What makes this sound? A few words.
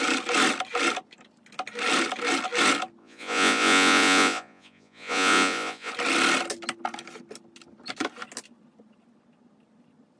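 sewing machine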